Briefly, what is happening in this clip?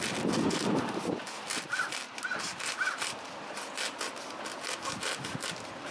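A knife cutting into a foam pool noodle: squeaky scraping and rubbing of the foam, with scattered clicks from handling.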